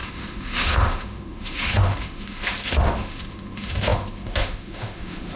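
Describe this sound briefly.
Chef's knife cutting fresh spinach leaves on a wooden cutting board: crisp crinkling and rustling of the leaves as they are gathered and sliced.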